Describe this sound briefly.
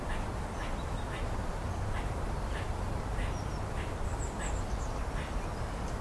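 Raccoon chewing dry dog-food kibble.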